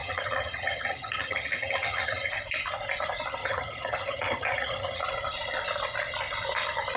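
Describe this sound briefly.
Curry sauce simmering in a frying pan, faint bubbling and popping.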